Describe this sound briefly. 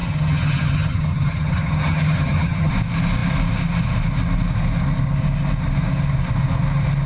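Honda Gold Wing motorcycle cruising at road speed: a steady low engine drone under an even rush of wind noise.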